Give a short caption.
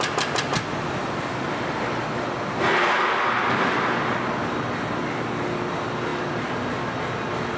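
Industrial machinery running steadily.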